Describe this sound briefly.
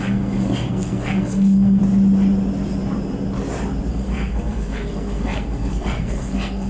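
Footsteps of a person walking through a house, evenly spaced.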